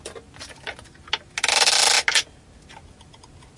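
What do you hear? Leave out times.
Workbench handling sounds of a frame being glued up and fitted with metal bar clamps: scattered knocks and metallic clinks.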